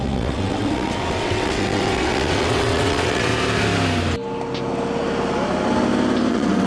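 Mercedes-Benz G-Class engine accelerating as the SUV drives past close by over gravel, rising in pitch, with the crunch of tyres on gravel growing louder. About four seconds in it cuts sharply to the engine pulling steadily as the G-Class climbs a steep slope, its pitch rising once more.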